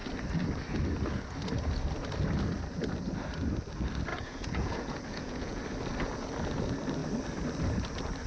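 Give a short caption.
Mountain bike riding fast down a rough dirt trail: wind buffeting the microphone over the rumble of tyres on the ground, with frequent sharp knocks and rattles from the bike going over bumps.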